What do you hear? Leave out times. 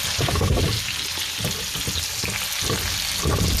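Sausages and hot dog pieces frying in a pan, a steady sizzle with occasional sharp pops of spitting fat.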